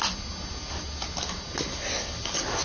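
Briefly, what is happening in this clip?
Pokémon trading cards being handled and sorted by hand after a booster pack is opened: a scattered series of light clicks and taps.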